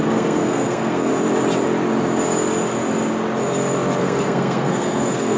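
A steady motor drone with several held low pitches and a faint high whine that comes and goes.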